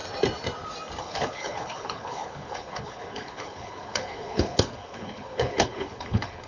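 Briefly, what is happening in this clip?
LGB G-scale model train running along its track: the geared drive whirs steadily while the wheels click irregularly over the rail joints and the wagons rattle.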